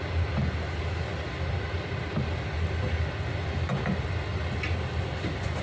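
Red-wine sauce boiling hard in a skillet on a gas stove, a steady bubbling over a low hum. A few light knocks from a wooden spoon against the pan come around the middle, and there is a sharp click near the end.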